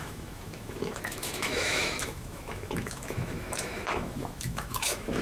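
Saltine crackers being bitten and chewed close to the microphone: dry, irregular crunches with several sharp cracks.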